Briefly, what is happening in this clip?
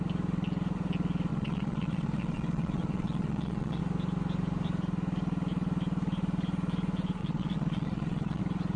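Small motorcycle engine running at a steady cruising speed, heard from the rider's seat, with wind and tyre noise on a rough asphalt lane.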